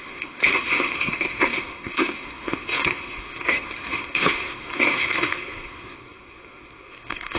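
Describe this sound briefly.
Crackling and rustling of dry grass, soil and root fibres as freshly dug arrowroot tubers are handled.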